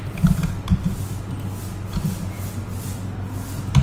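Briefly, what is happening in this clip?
Scattered clicks of a computer mouse and keyboard, about six in all, over a low steady hum.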